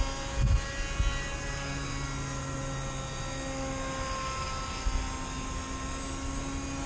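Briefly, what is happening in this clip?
Electric motor and propeller of a model plane whining steadily in flight.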